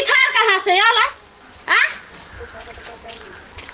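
A woman's high-pitched voice: a rapid run of speech-like vocalising for just over a second, then one short rising cry about two seconds in.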